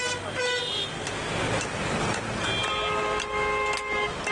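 Vehicle horns honking from street traffic: a few short toots in the first second, then longer overlapping honks from a little under three seconds in. Sharp knocks of a butcher's blade striking a wooden chopping block sound in between.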